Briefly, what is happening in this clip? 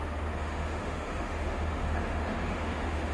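Class 66 diesel locomotive running light, approaching slowly with a steady low engine drone, and faint wheel squeal from the curved track.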